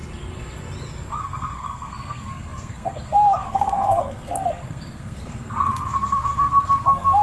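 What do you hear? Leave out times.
Zebra dove (perkutut) cooing.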